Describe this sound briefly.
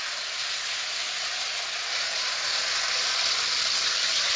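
Hornby Blue Rapier (Class 395) OO-gauge model train running at high speed.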